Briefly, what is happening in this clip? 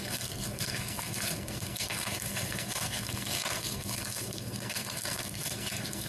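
Clear plastic wrapping crinkling as it is pulled off a small package by hand, with irregular sharp crackles.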